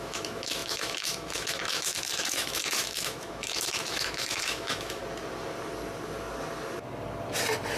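Plastic snack pouch crinkling in the hands as it is handled and opened, with a run of dense crackles that stops about four and a half seconds in. A short, faint noise follows near the end.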